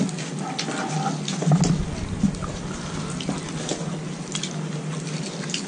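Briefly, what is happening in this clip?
Close-up eating sounds: chewing and lip smacking, with small clicks of fingers and dishes, over a steady low hum.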